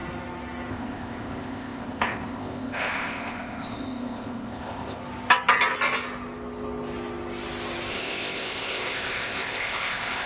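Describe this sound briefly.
Steady hum of a pipe rounding machine.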